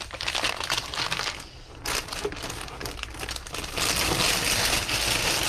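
Clear plastic packaging crinkling and rustling as it is handled and pulled out of a cardboard box, growing denser and louder from about three and a half seconds in.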